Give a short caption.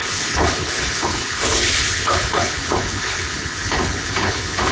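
Vegetables sizzling in a stainless-steel frying pan as they are stirred with a wooden spoon, the spoon knocking against the pan at irregular intervals.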